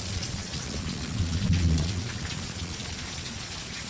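Steady rain falling, with scattered drops ticking close by. A brief low thump comes about one and a half seconds in.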